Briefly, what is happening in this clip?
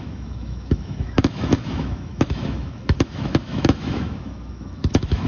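Aerial fireworks going off in a dense, irregular barrage.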